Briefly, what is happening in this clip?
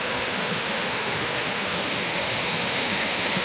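A waterfall about 40 metres tall, its water rushing down a rock face in a steady, even rush.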